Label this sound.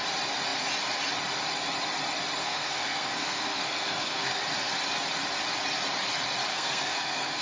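rotary tool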